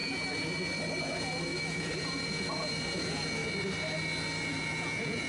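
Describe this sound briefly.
Su-30MKM's twin AL-31FP turbofan engines running on the ground with a steady high whine.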